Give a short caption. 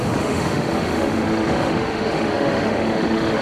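Freight cars rolling past: coal train hopper cars and a double-stack container train, with the steady rumble of steel wheels on rail.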